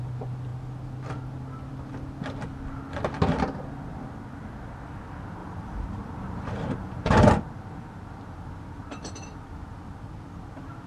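A plastic oil drain pan is slid and scraped across a concrete floor, a short loud scrape about seven seconds in. Lighter clatters and knocks come around three seconds in, over a steady low hum that stops soon after.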